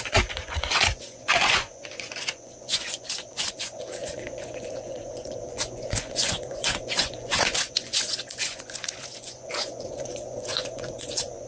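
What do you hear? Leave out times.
Glossy slime being squeezed, pulled and pressed by hand, giving an irregular run of sticky crackles and pops.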